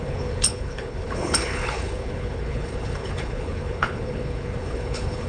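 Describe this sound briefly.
A few sharp clicks and light clinks of plastic and metal parts as a Stihl MS 250 chainsaw is handled and worked on by hand, over a steady low hum.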